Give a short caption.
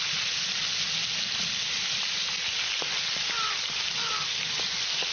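Hot oil sizzling in a steel wok as cubed vegetables and fish steaks fry: a steady hiss that jumps in level a few times.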